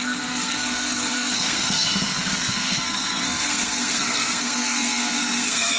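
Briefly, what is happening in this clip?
A cheap 4.8-volt Harbor Freight electric screwdriver drives a 1/4-inch screw into a block of wood, its small motor and gearbox whirring.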